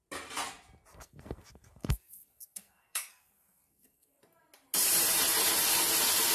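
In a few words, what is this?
mixer grinder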